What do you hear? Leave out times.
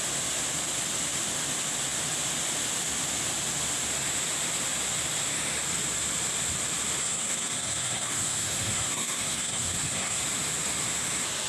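Waterfall pouring into a pool, a steady rushing of falling water with a constant high hiss.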